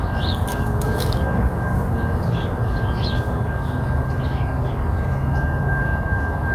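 Railroad crossing warning bell sounding one steady high tone while the gates are down, over a low rumble, with birds chirping.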